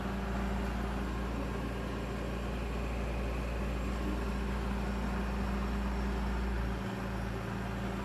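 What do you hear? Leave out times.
John Deere 450B crawler dozer's freshly overhauled four-cylinder diesel engine running steadily as the machine works dirt.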